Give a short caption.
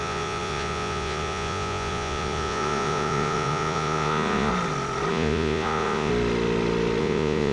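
1985 Mercury 90 hp two-stroke outboard running in gear under load, its propeller churning water.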